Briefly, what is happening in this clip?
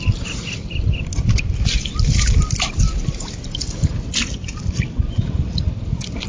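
Hands working through wet waterweed and mud in a fishing net: soft squishing and rustling with scattered small clicks over a low rumble.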